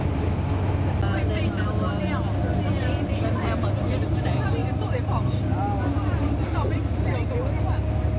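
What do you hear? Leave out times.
Steady low rumble of a tour coach's engine and tyres at highway speed, heard from inside the passenger cabin.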